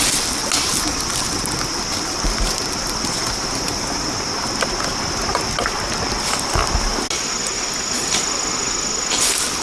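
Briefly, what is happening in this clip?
Wood cooking fire crackling and popping under a fish grilling in a bamboo rack.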